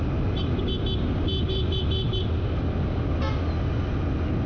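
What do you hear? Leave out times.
Steady road and vehicle noise.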